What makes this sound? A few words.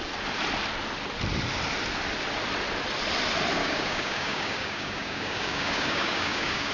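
ocean waves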